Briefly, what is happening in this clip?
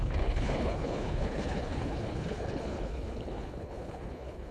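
Wind rushing over a helmet-mounted camera's microphone during a paraglider flight, fading steadily as the glider sinks toward the snow.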